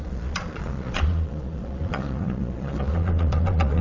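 Light metal clicks from a bolt with a lock washer being threaded by hand into a wire-fed handle nut behind a tow base plate bracket: a few separate clicks, then a quick run of small ticks about three seconds in, over a low steady hum.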